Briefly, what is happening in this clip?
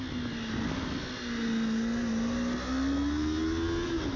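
Motorcycle engine running under changing throttle.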